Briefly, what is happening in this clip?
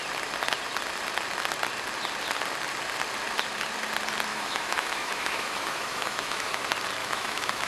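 Steady rain falling and pattering.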